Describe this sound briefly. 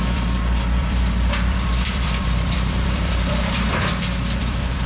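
Tractor engine running steadily under load while its rotary cutter (bush hog) chops through brush, briars and small saplings. Frequent cracking and snapping of wood comes from the spinning blades throughout.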